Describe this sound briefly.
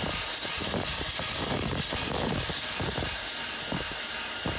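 Portable line boring machine running: its drive motor hums and hisses steadily while the boring bar turns in a steel bore, cutting.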